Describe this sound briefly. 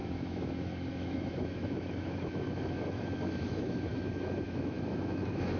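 Motorbike engine running steadily while riding along a road, with wind and road noise, its loudness easing and picking up a little now and then.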